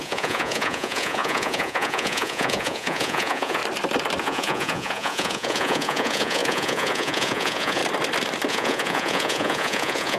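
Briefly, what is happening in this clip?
Wind-driven hail hitting a vehicle's windshield and body, heard from inside the cab: a dense, steady clatter of countless small impacts. The hail is heavy enough to have cracked the windshield.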